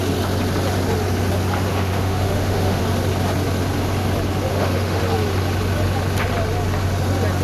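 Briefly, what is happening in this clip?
Farm tractor's engine running steadily as it drives a pump, a constant low hum, with indistinct voices over it.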